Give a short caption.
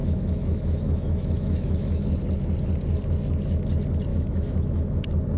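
Outboard boat motor running steadily at low speed, a constant low drone with a fast even pulse, with a few faint clicks over it.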